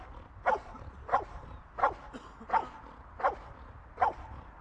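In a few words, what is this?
dog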